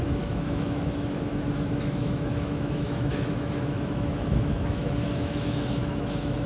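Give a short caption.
Workshop machinery running steadily: a constant low rumble with a steady hum, and faint scattered clicks and rustles from handling the leather.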